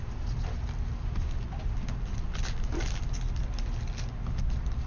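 Trading cards and packs being handled on a mat: scattered small clicks, taps and rustles over a low steady hum.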